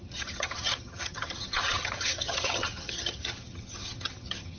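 Paper banknotes rustling and crinkling as they are counted through and slid into a clear plastic envelope in a ring binder, in a string of short bursts, most of them about two seconds in.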